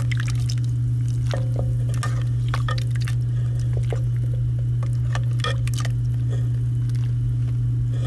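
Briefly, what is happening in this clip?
A ladle clinking and scraping against a pot while stirring cut squash in water.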